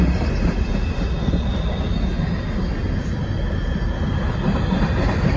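Freight train's open-top, high-sided freight cars rolling past: a steady, continuous rumble of steel wheels on the rails.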